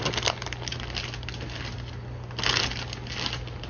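Clear plastic bags holding model-kit sprues crinkling as they are handled and moved around in the box, with a louder rustle in the first half-second and another a little past halfway.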